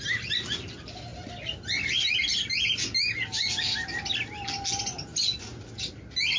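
Many budgerigars chattering together in an aviary: a dense, continuous stream of short, high chirps and warbles.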